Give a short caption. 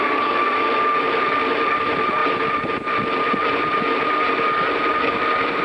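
Steady whirring road noise of a moving bicycle, heard through a handlebar-mounted camera, with a constant high whine.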